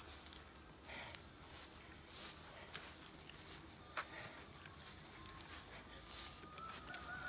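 Steady, high-pitched drone of insects chirring in tropical grass, unbroken throughout, with a few soft footfalls or rustles in the grass.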